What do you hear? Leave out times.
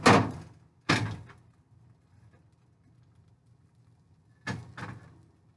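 Kitchen utensils knocking against a frying pan on an electric stove.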